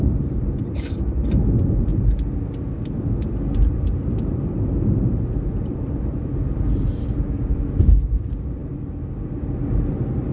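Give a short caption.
Car driving on a motorway: steady low road and tyre rumble.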